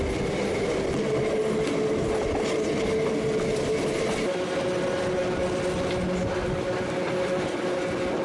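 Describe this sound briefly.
The Petit Train Jaune, a metre-gauge electric train, running along its track.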